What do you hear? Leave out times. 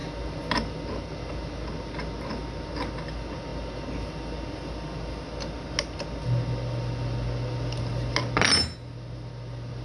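Metal clinks and clicks of a wrench on a CNC router spindle's collet nut as the V-bit is loosened for a tool change.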